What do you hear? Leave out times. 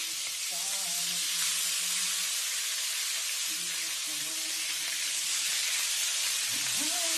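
Hot cooking oil sizzling steadily as whole dalagang bukid (redbelly yellowtail fusilier) fish are laid into the pan to fry, one after another.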